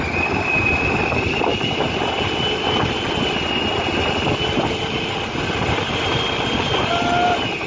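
Fishing boat's engine running steadily, with a steady high whine on top and wind and sea noise around it. The whine stops near the end.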